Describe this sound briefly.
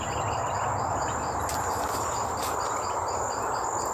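Insects in grass and weeds.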